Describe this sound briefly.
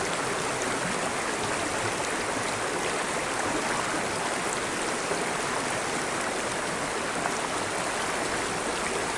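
Forest river flowing, a steady even rushing of water.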